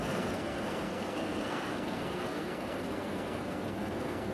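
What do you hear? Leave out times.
Freightliner Class 90 electric locomotive passing close by, a loud steady running noise that holds without a break.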